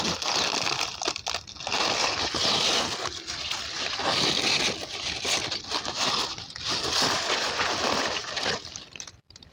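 Muskmelon vine leaves rustling and crinkling in uneven bursts as a hand pushes through them and parts the foliage, dying away near the end.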